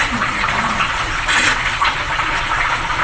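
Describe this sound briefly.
Whole bakoko fish deep-frying in hot oil in a frying pan.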